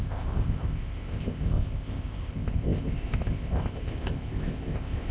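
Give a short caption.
Vintage 1970s Sherman car wash tunnel heard from inside the car: a low rumble with irregular thuds as the cloth washing strips slap the body and roof.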